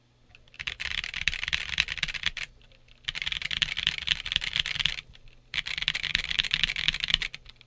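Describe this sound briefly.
Typing on a stock Monsgeek M1 mechanical keyboard with Gazzew U4T tactile switches.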